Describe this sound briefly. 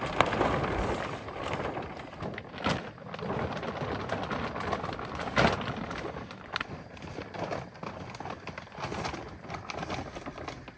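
Large sheets of clear plastic sheeting rustling and crackling in irregular swelling bursts as they are pulled and spread over a shelter frame, with occasional sharp clicks and knocks.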